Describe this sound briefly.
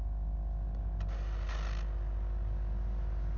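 Steady low hum with several fixed tones while a jeweller's gas torch burns with a small blue flame.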